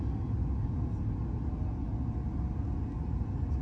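Steady low rumble inside the cabin of a Boeing 737 MAX 8-200 in flight: engine and airflow noise.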